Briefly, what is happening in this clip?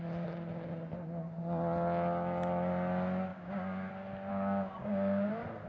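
Rally car engines revving hard, their pitch climbing and dropping again and again through gear changes and corners.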